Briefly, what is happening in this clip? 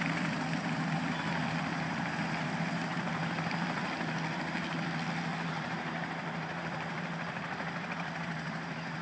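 Helicopter's rotor and turbine engine running as it departs low and moves away, the sound steadily fading.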